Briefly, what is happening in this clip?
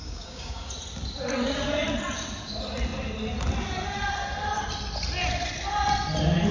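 Basketball game in a large gym hall with a wooden floor.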